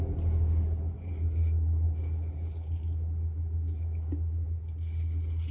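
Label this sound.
safety razor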